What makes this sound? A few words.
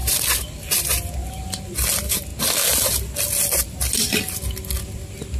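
plastic bag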